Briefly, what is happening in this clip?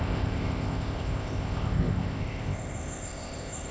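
Steady running noise heard inside a Bombardier Innovia APM 100 C801A rubber-tyred people-mover car under way: an even low rumble from the tyres and running gear.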